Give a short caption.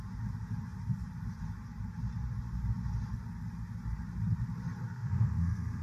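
Car interior road noise while driving at speed: a steady low rumble from the tyres and the road, with irregular knocks and thumps over it.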